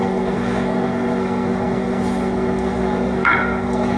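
Microwave oven running with a steady hum. A brief sharp sound comes about three and a half seconds in.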